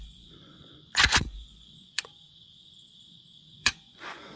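Sharp metallic clicks of a Gen 3 Glock 19's trigger being dry-fired and reset by hand: one at the start, a louder double click about a second in, then single clicks around two seconds and near four seconds. Crickets chirr steadily underneath.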